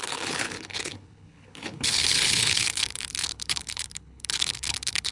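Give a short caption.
Black loop tape being peeled off a striped black, blue and green nano hook-and-loop (Velcro) base: a long, continuous crackling rip.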